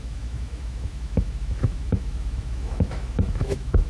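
Apple Pencil tip tapping and stroking on the iPad's glass screen: a series of light taps starting about a second in, over a low steady hum.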